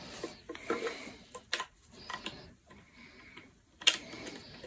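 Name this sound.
camera mount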